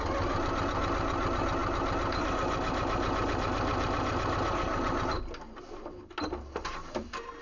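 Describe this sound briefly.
Domestic electric sewing machine stitching a strap tab down through layered quilted fabric with back stitching.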